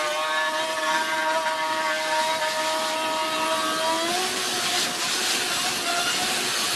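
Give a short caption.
Wood router running with a steady high whine while it cuts a dense ipe hardwood hoop.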